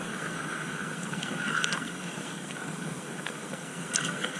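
Small waves sloshing and lapping around the wader close to the microphone, with a few faint clicks and little splashes.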